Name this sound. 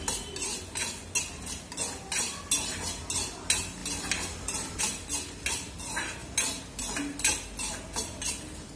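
ladle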